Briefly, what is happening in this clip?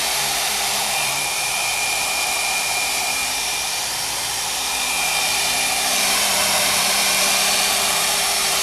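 Hand-held hair dryer running steadily, a rush of blown air with a thin high whine over it, drying wet watercolour paint on paper.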